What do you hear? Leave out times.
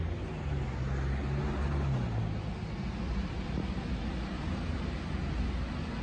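Road traffic on a busy city street: cars and buses passing in a steady rumble.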